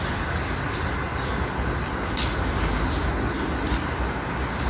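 Lakeside ambience: faint bird chirps over a low steady rumble, with two sharp clicks from fishing tackle being handled, about halfway through and again a second and a half later.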